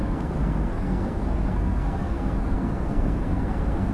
Dovozna cesta, Maribor, Slovenia - corners for one minute
one minute for this corner: Dovozna cesta
20 August, 19:02